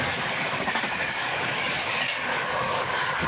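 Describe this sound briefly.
Train wheels clattering steadily over the rail joints as the train runs along the track, with two louder clanks.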